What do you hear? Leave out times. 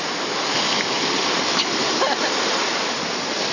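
Ocean surf washing and breaking in the shallows: a steady rushing wash of water.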